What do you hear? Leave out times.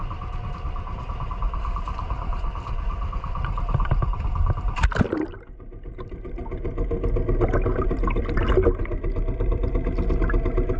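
A fishing boat's engine runs steadily with a fast, even pulse.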